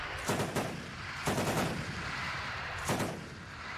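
Battlefield explosions and gunfire: three pairs of sharp bangs, spaced about a second apart, over a steady rushing noise.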